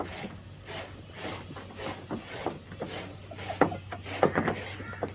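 Hands pressing and turning kneaded chapati dough in a steel bowl: irregular soft slaps, rubs and scrapes against the metal.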